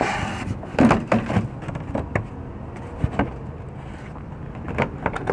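Plastic engine undercover and fender liner being pushed and shifted into place by hand from under a car: a brief scraping rustle at the start, then scattered clicks and knocks of plastic, with a quick cluster of clicks near the end.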